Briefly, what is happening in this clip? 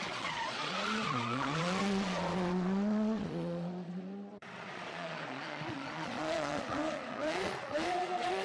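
Rally cars at speed: engines revving hard, the pitch rising and falling with throttle and stepping with gear changes.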